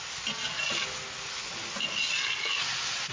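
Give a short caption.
Capsicum sizzling as it fries in hot oil in a pan.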